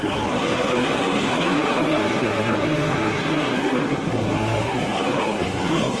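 Four-wheel-drive engines revving and straining under load as a pickup truck pulls a bogged vehicle through mud on a recovery strap. The pull does not free the stuck vehicle.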